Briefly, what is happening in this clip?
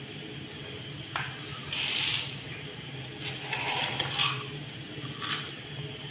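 Dry rice being scooped by hand from a plastic bag with a small tin cup and poured into a plastic bowl: crinkling of the bag and several short hissing pours of grains.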